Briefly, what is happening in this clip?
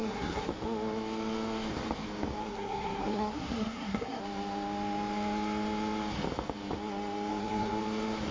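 Yamaha FZ1's inline-four engine held at mid-to-high revs while riding, the throttle repeatedly snapped shut and cracked open again, with a bang each time the power comes back in. The rider suspects the bang is a by-product of the fuel injection cutting the injectors completely on closed throttle.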